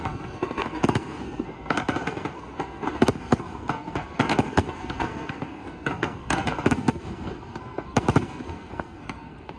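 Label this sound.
fireworks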